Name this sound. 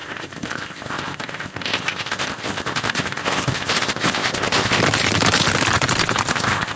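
horse hooves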